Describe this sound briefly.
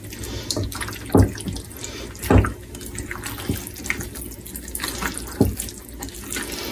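Silicone spatula stirring a thick, wet casserole mixture of sauce-coated biscuit pieces, chicken and ham in a glass baking dish. It makes faint squelching with irregular clicks and knocks as the spatula strikes the glass.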